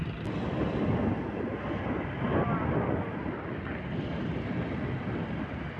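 Steady road rumble and wind noise of a vehicle driving along a road, with wind buffeting the microphone.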